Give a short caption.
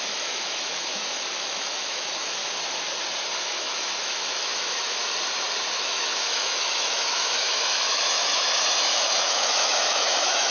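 Water rushing along a narrow wooden flume and pouring over the wooden gate of an old canal guard lock.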